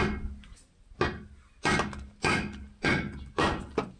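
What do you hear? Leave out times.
Sharp metal-on-metal knocks from work on a tractor's front wheel hub.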